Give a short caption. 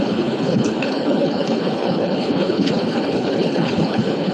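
Computer keyboard being typed on: scattered, irregular faint key clicks over a steady hiss.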